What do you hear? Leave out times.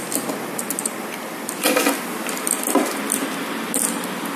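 Irregular clicks and light rattles of a small USB fan gadget being handled.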